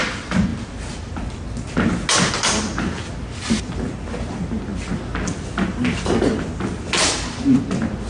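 Lightsaber blades clashing in a sparring bout in a large hall: a few sharp clacks, a pair about two seconds in and the loudest near the end.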